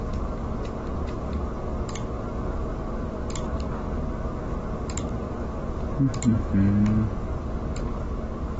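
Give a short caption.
Scattered single clicks of a computer mouse or keyboard, about a dozen spread irregularly, over a steady low hum.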